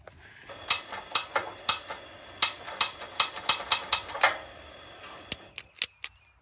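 Long-nose butane lighter clicked over and over at a propane camp-stove burner, about four clicks a second over a steady hiss, then a few more scattered clicks near the end. The lighter keeps failing to light the burner.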